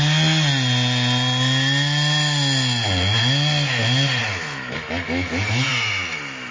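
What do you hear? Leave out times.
Husqvarna 61 two-stroke chainsaw at full throttle ripping lengthwise through a log.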